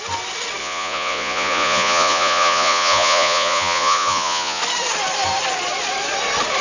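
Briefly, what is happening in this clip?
Several racing RC monohull boats running at speed, their high-revving motors making a steady, high-pitched note of several tones that drift slightly up and down in pitch as the boats pass, with the hiss of spray.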